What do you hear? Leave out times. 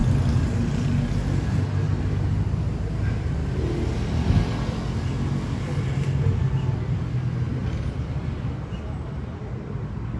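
Low, steady engine rumble that slowly grows quieter.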